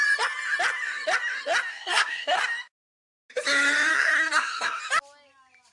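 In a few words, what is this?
laughter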